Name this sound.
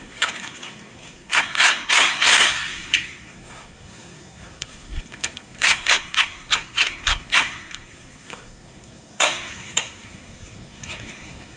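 chain-link fence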